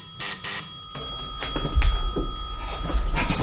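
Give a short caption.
Crickets chirping in an even pulse over a steady high-pitched whine.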